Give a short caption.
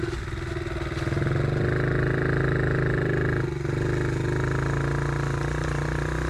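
Dirt bike engine running under way, revving up and easing off as it is ridden over rough ground.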